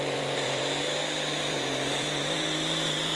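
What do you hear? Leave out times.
Turbocharged pulling tractor engine making a pull.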